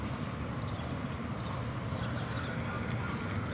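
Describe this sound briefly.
Steady outdoor street noise: a low rumble of traffic and engines with wind on a phone microphone, and faint short high chirps scattered through it.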